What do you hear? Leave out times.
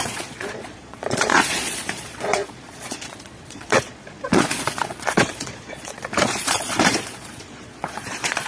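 A pole-mounted blade chopping and prying the old frond bases off an oil palm trunk: irregular sharp cracks and crunches, some in quick clusters, with rustling of the cut palm fronds.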